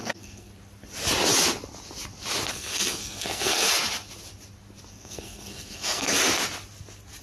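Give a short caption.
Hand-handling of a Model T front wheel hub with an aluminium adapter plate as it is fitted onto the axle spindle: scattered metal clicks and knocks.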